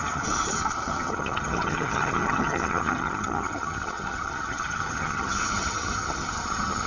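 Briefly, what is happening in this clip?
Underwater sound through a camera housing.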